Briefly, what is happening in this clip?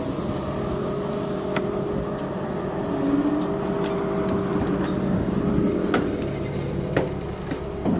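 ÖBB class 5047 diesel railcar pulling in alongside the platform.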